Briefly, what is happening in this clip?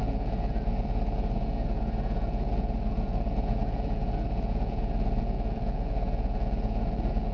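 ATV engine idling steadily at a constant speed.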